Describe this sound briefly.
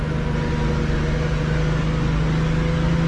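Nissan Patrol's engine running under load, heard from inside the cabin.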